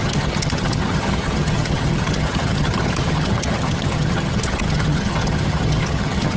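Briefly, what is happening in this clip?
Steady rain sound with scattered sharp crackles from a fireplace layered in, an ambience track for concentration.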